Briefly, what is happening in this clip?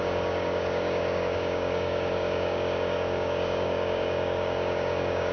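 A motor or engine running steadily, a constant hum whose pitch holds level throughout.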